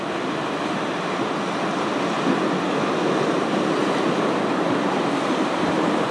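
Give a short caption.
Ocean surf washing onto the beach.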